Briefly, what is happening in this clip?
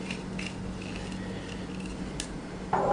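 Light clicks and taps of small objects (a bottle, a cap, a plastic cup) being handled and set on a wooden tabletop.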